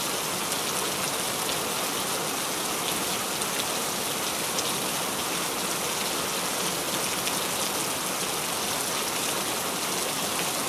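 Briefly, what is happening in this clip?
Steady rain falling: a constant hiss with scattered fine ticks of individual drops.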